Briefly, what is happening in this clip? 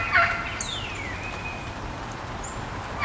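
Male wild turkey gobbling over and over, each gobble a rapid rattling burst.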